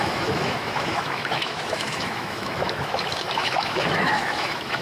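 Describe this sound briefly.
Wind rushing across the microphone over water splashing and lapping around a kayak as it is paddled through shallow water, with a few short knocks.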